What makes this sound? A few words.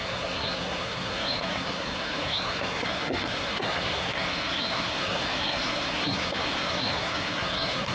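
bird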